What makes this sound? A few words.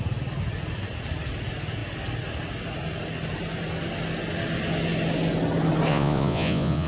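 engine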